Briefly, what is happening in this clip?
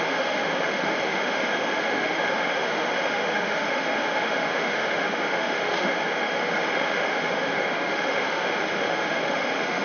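Air Tractor crop-duster's Pratt & Whitney PT6A turboprop idling on the ground with the propeller turning slowly: a steady whine over a broad hiss.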